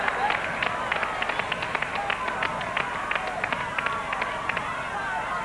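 Game-show prize wheel spinning, its pointer clicking rapidly against the pegs as it passes them, with studio voices calling out over it.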